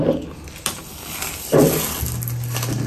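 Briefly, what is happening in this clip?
Plastic shrink wrap being cut and peeled off a cardboard box: irregular crinkling and tearing rustles with scattered sharp crackles.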